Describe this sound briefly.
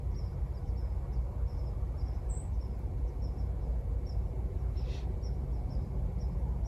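Outdoor background at a railroad crossing: a steady low rumble.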